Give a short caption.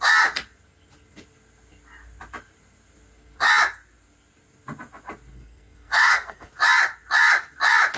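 House crow cawing: harsh single caws, four close together early.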